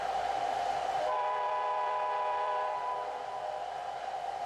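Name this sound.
model train horn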